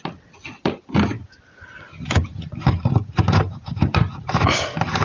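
A screwdriver working a screw out of a plastic exit sign's mounting plate, then irregular clicks, knocks and rubbing as the plastic sign housing is handled, sparse at first and busier after about two seconds.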